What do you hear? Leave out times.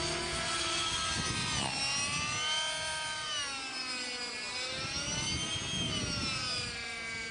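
Radio-controlled aerobatic helicopter's nitro (glow) engine and rotor running hard, the pitch swinging up and down continuously as the model manoeuvres and passes by.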